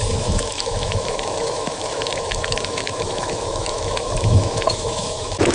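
Scattered ticks of water drops falling over a faint steady hiss. About five and a half seconds in, a louder rush of outdoor noise cuts in abruptly.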